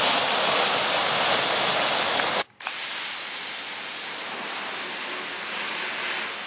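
Water from a hose spray nozzle jetting into a bucket of soapy foam. After a short break comes a quieter, steady hiss as the spray rinses the front of a car, which cuts off suddenly near the end.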